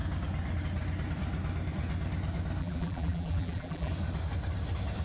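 Harley-Davidson Fat Boy Lo V-twin, bored out to 103 cubic inches, idling steadily through a Vance & Hines full exhaust.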